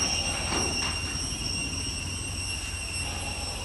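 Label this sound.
high-pitched ringing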